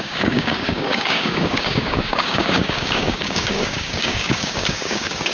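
Cross-country skis sliding and ski poles planting in snow: irregular sharp clicks and knocks over a steady swishing noise.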